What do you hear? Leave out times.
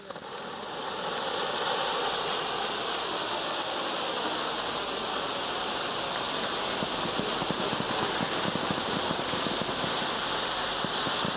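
Dominator Eco 'Diamonds and Emeralds' firework fountain burning.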